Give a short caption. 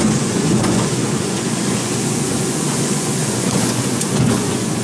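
Cabin noise inside a Toyota Prado driving along a rough dirt track: a steady low engine and road rumble with occasional knocks and rattles.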